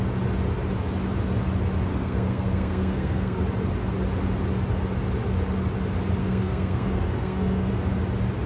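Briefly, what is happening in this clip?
Paint booth fans running with a steady hum.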